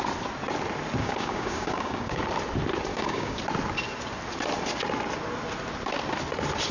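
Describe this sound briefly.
A frontenis rally.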